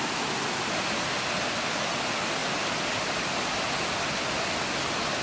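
Rocky mountain stream flowing, a steady, even rush of water.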